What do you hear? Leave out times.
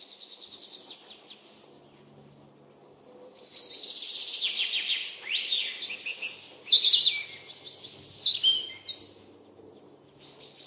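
Small birds chirping and trilling in several short bouts.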